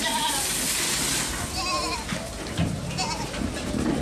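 Aradi goats bleating, three short wavering calls, over a rushing hiss of grain feed poured from a bucket into their trough early on.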